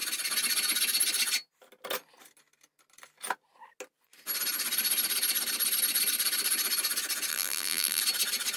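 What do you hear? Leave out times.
Hand file rasping on a metal shaft clamped in a bench vise.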